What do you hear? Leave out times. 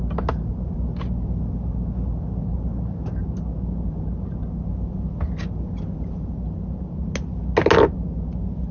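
Scattered light clicks and taps of hands working fly-tying tools (bobbin holder, thread and vise) while tying a teaser.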